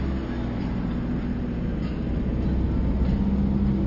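Steady low rumble of a motor vehicle running, with held low tones that come and go.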